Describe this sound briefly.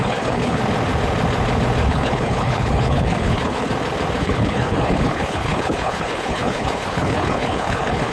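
Scania tow truck's diesel engine idling steadily.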